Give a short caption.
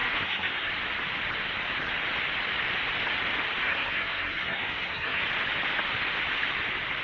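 Steady hiss of static on the Mercury Friendship 7 capsule's 1962 voice recording, even and unbroken, thin and cut off in the highs.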